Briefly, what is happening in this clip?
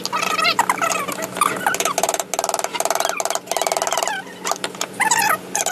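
Hand chisel cutting into wood: a run of sharp clicks and cuts. Wavering pitched calls sound in the background.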